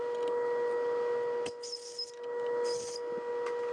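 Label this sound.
lathe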